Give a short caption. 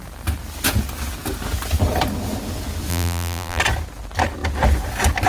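Objects being handled.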